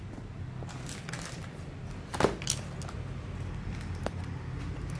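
Spectacle frames being handled over a glass counter: light clicks and taps, two sharp ones close together about halfway through and a fainter one later, over a steady low hum.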